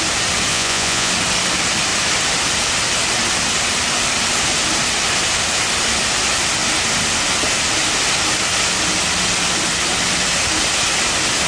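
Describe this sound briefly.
The HSBC Rain Vortex, a 40-metre indoor waterfall falling from a glass roof into a basin, rushing with a steady, even hiss that does not change.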